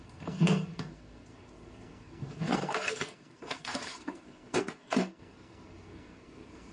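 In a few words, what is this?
water tap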